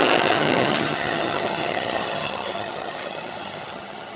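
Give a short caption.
Amtrak passenger train's cars rolling past at speed, steel wheels running on the rails.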